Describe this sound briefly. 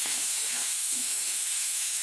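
Onion paste frying in hot mustard oil, a steady sizzle, while a metal spatula stirs it and scrapes and taps against the metal kadai again and again.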